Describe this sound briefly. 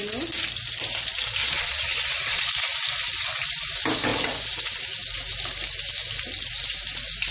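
Hot cooking oil in a pan sizzling as spice seeds are dropped in. The sizzle starts suddenly and carries on steadily.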